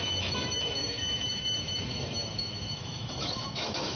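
Steady rumble of an idling delivery truck engine, with a few short knocks near the start and again near the end as a mattress is handled at the back of the truck's cargo box.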